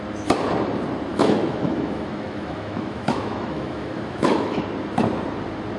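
Tennis rackets striking the ball in a rally: five sharp pops at uneven intervals, each ringing briefly in the echoing indoor hall.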